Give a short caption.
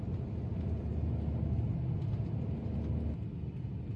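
Car engine and road noise heard from inside the cabin while driving in city traffic, swelling and easing with speed, with occasional light clicks and rattles.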